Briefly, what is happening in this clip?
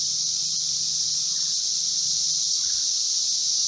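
Brood V 17-year Magicicada periodical cicadas chorusing: a loud, steady, high-pitched drone that swells a little now and then.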